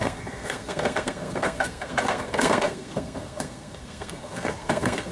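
Cardboard toy packaging being worked open from the back by hand: irregular clicks, scrapes and rustles, with a quieter lull about halfway through.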